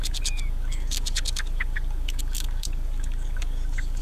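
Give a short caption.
Red squirrel gnawing open a hazelnut.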